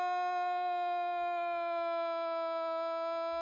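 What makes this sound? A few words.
commentator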